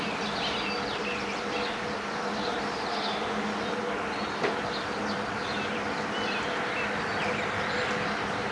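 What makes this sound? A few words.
vehicle engine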